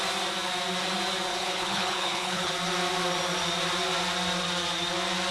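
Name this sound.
drone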